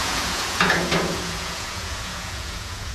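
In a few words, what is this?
hiss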